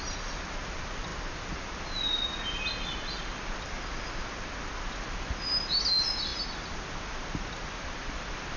Soundscapes > Nature
Hermit Thrush as heard from inside tent at Silver Salmon Creek, Lake Clark National Park, Alaska
Bird, Alaska, Thrush